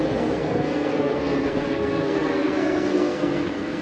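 Racing superbike engines at high revs, a steady, loud note sinking slightly in pitch, then fading near the end.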